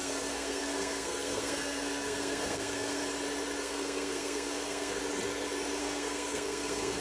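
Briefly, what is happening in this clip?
Kenwood electric hand mixer beating butter in a glass bowl, its motor running at a steady pitch with the beaters churning.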